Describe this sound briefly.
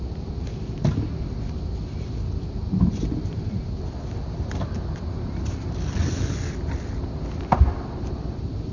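Hand-sewing a suede leather thimble with a glover's needle and artificial sinew: faint scattered clicks and taps of the needle and fingers on the leather.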